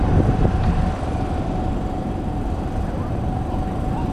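Steady low rumbling background noise with a faint, steady high tone above it.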